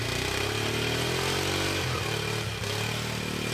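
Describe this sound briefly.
Quad bike (ATV) engine revving up and down under load as it climbs a steep rocky track, its pitch rising and falling again and again and easing off briefly a few times.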